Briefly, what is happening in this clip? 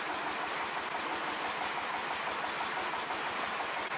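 Deep-frying oil sizzling in a wok of Cambodian donuts over a gas burner: a steady, even crackling hiss that does not let up.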